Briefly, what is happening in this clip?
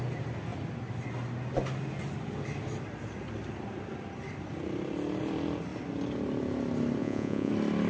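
Street traffic: motor vehicles running past.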